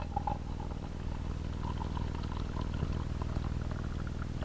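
Freshly pressed coffee pouring from a GSI JavaPress french press into a mug, a thin stream splashing into the liquid, over a steady low hum.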